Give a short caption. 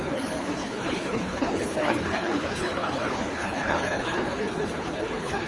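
Crowd chatter: many people talking at once, a steady babble of shoppers with no single voice standing out.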